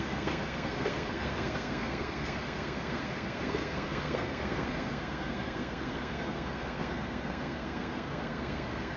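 EP2K DC electric locomotive at the head of a passenger train, giving a steady low hum and rumble with a few faint clicks.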